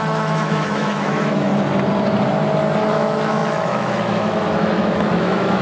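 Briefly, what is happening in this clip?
A pack of dirt-track stock cars racing, several engines running at once. Their overlapping pitches rise and fall as the cars accelerate down the straights and lift for the turns.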